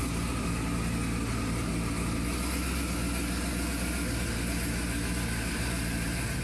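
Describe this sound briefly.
Twin-turbocharged LS-based V8 in a Cadillac CTS-V idling steadily.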